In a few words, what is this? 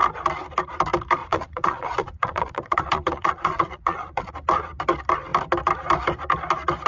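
spoon and cup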